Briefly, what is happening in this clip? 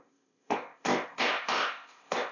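Hammer driving nails through a pine back board into the cupboard. A couple of light starting taps come first.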